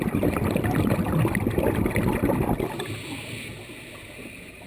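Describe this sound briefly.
Scuba diver breathing through a regulator underwater, heard from a head- or hand-held camera housing.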